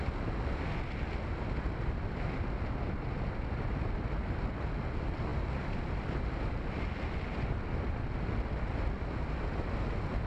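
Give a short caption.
Steady rush of airflow over the microphone of a key-fob camera riding on a Bixler 2 RC plane in flight, mixed with the drone of its electric motor and propeller.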